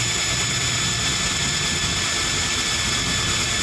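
Handheld power drill running steadily with a small bit, drilling out a rivet that holds a strap tab on a fencing mask.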